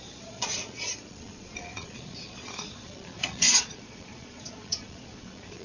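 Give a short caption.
A perforated steel skimmer clinking and scraping against a steel pot as fried peyaju are lifted out of hot oil, in irregular knocks and clusters of clinks.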